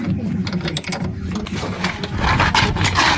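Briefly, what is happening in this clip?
Ratchet wrench clicking in quick runs as nuts on the UAZ Bukhanka's leaf spring mounting are turned.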